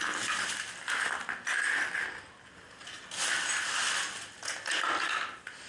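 Handling noise from parts being moved and sorted: four rustling, scraping bursts of about a second each.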